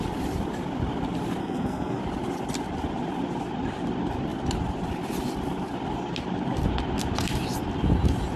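Square craft paper being folded and creased by hand: several brief, sharp crackles of the paper over a steady low rumble of background noise.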